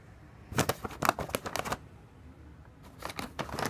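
Brown paper bag crinkling and rustling as a cat claws and bites at it: two bursts of quick crackles, one about a second in and another about three seconds in.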